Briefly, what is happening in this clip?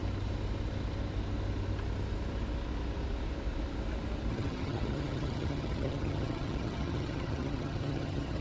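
Heavy diesel construction machinery running together, an asphalt paver, a roller compactor and a dump truck, making a loud, steady low rumble.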